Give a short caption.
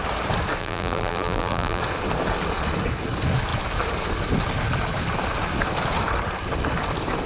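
Wind rushing over the microphone as a Scott hardtail mountain bike rolls down a rocky dirt trail, with tyres crunching over gravel and the bike rattling over bumps.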